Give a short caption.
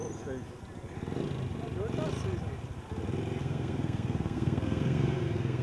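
Street ambience.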